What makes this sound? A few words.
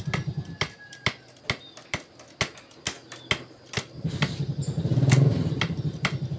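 cotton bow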